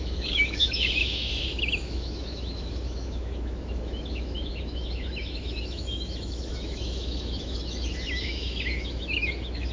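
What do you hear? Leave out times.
Several songbirds chirping and singing in a reed marsh, many short calls and trills overlapping on and off, over a steady low rumble.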